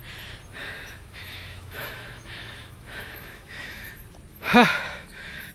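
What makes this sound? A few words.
breathing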